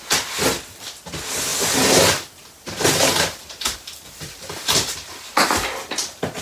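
Cardboard scraping and rustling in uneven bursts as a box is pushed and slid inside a cardboard shipping carton on a wooden floor, with one sharp knock about five and a half seconds in.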